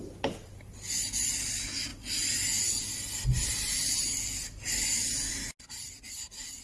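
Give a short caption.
Steel back of a Marples Gold Chip chisel being rubbed back and forth on a wet 1200-grit waterstone: a steady scraping hiss with brief breaks as the strokes change direction.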